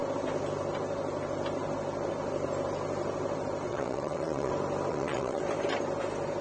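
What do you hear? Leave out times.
Diesel engines of a JCB backhoe loader and tractors running steadily as a drone, with a few short sharp knocks scattered through it while the backhoe loads soil into a steel tractor trolley.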